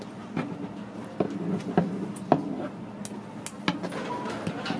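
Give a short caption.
Metal knives scraping and tapping on a plastic cutting board as fish cake paste is spread over bread, with many short clicks.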